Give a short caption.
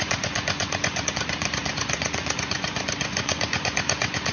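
2023 AGT KRT23 mini skid steer's 739cc gas engine running steadily with a rapid pulsing exhaust beat while the machine creeps along. The machine is listed as smoking and running rough, and smoke is coming off the engine.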